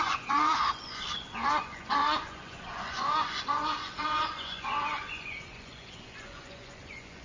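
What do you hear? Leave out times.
Birds calling.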